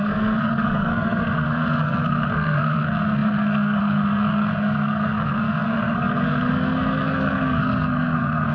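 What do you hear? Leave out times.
Motorcycle engine heard from an onboard camera at speed.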